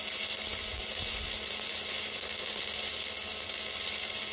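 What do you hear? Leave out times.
Stick-welding (MMA) arc of a 2.5 mm Chem-Weld 7100 rutile-basic electrode crackling and sizzling steadily as it lays a butt weld; the arc burns stably along the joint.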